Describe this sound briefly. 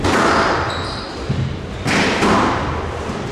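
Squash rally.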